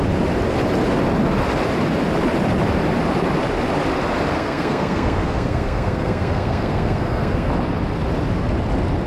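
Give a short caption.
Steady rush of a river rapid's whitewater heard from a kayak on the water, with wind buffeting the action-camera microphone.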